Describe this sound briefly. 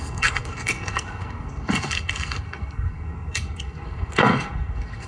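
Scattered handling noises from potting work: light clicks and brief rustles.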